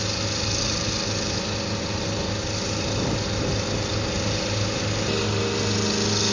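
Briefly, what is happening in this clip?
Small engine of a turf-grooming machine running steadily as it drags a brush over artificial turf.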